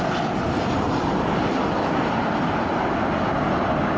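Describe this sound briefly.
Boeing 737-500 jet on final approach, its CFM56 turbofan engines making a steady rushing noise.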